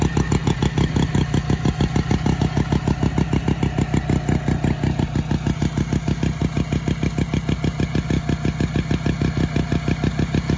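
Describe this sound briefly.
1971 Arctic Cat Panther snowmobile's 303 Wankel rotary engine idling steadily with a fast, even pulse.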